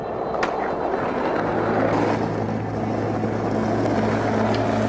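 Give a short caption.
Skateboard wheels rolling on pavement, with a few sharp clacks of the board along the way.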